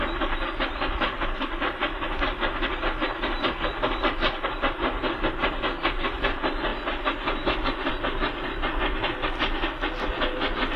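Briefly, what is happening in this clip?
Steam locomotives working hard up a steep gradient: a tank engine (probably an 0-8-0T) piloting two tender engines (probably 2-8-2s) on a heavy express, with another tank engine banking at the rear.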